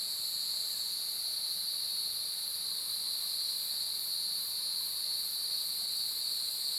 魚池鄉五城村, Taiwan - At the edge of the woods
early morning, Cicadas sound, At the edge of the woods
Zoom H2n Spatial audio
Yuchi Township, 華龍巷43號, 14 July 2016